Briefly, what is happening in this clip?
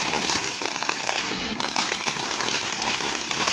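A long chain of thousands of small 'mirchi' firecrackers going off in a dense, continuous rattle of sharp bangs.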